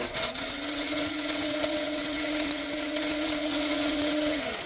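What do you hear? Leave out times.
Small electric blade spice grinder running on toasted whole spices, peppercorns and cardamom seeds among them, with a steady high motor whine. It runs in three pulses.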